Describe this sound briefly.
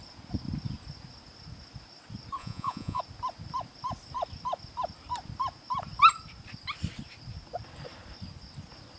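Young puppies yelping.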